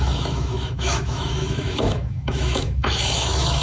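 A hand burnishing tool rubbed firmly back and forth over transfer-paper stencil laid on a wooden board, pressing it down so paint cannot seep under the edges. A sharp tap sounds about two seconds in.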